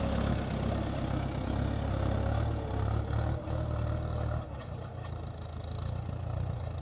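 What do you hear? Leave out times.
Mahindra Arjun 605 DI tractor's diesel engine running steadily as it pulls a tine cultivator through the soil.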